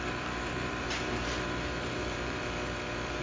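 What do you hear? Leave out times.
Jura Z10 superautomatic espresso machine's pump during a cold-brew extraction: a low hum.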